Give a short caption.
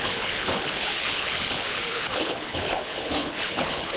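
Steam hissing steadily from a steam locomotive close by.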